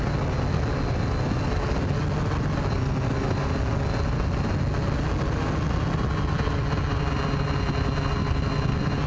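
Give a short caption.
Quadcopter drone's motors and propellers buzzing steadily, heard through the drone's own onboard camera microphone.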